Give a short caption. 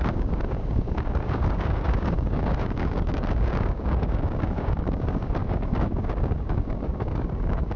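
Wind buffeting the microphone of a moving motorcycle: a loud, steady, gusty rumble strongest in the low end.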